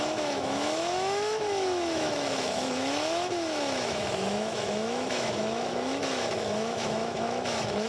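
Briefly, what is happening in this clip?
Demolition derby car's engine, exhausting through open stacks straight up out of the hood, revving up and down over and over.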